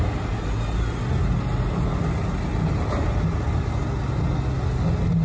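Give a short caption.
Diesel engines of hydraulic excavators and dump trucks running steadily, a continuous low drone.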